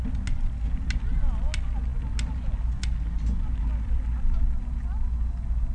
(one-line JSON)
{"title": "At a distance", "date": "2017-12-09 14:10:00", "description": "A rare event, the foreground is silent and from across a distance, from the periphery, the sounds travel over to me...very clear echoes can be heard criss-crossing the auditorium.", "latitude": "37.89", "longitude": "126.74", "altitude": "10", "timezone": "Asia/Seoul"}